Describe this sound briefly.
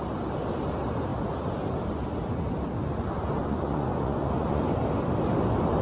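Ocean surf washing steadily on the beach, with a few faint bird calls over it.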